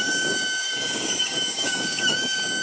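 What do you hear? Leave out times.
CNC router's trim-router spindle running a compression bit through a cedar fence picket: a steady high whine over the noise of the cut.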